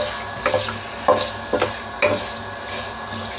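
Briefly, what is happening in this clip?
Wooden spatula knocking and scraping against a kadhai while cumin and dried red chillies are stirred in hot oil, over a faint steady sizzle. About a dozen sharp taps come at irregular intervals.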